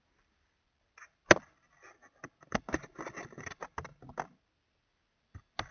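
Close crackling and clicking on the onboard camera's microphone. A sharp click comes about one and a half seconds in, then a patch of dense crackle, then two more clicks near the end. There is no motor sound.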